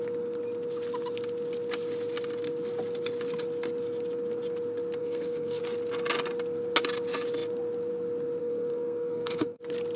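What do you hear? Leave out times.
Light clicks and rustles of clear plastic badge holders and metal lanyard clips being handled and bundled, over a steady humming tone.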